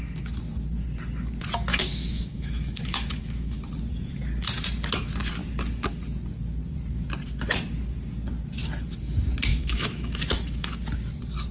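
A stack of football trading cards being flipped through by hand, cards sliding and snapping against one another in about a dozen scattered soft clicks.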